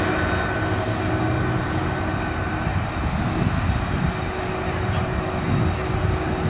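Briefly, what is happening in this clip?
Airbus A300-600ST Beluga's two General Electric CF6 turbofan engines running at taxi power as the aircraft rolls slowly along the runway. It is a steady jet whine of several held tones over a low rumble.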